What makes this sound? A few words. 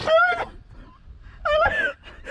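laughter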